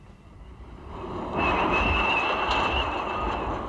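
Jet aircraft on a runway: engine noise swelling up over the first second and a half into a loud, steady roar with a high whine on top, easing slightly near the end.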